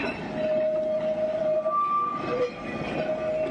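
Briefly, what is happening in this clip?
Blackpool illuminated heritage tram (the Western Train set) rolling past on street track.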